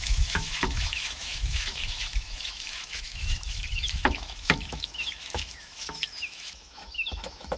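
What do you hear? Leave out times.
Cleaning greasy parts of an old tractor.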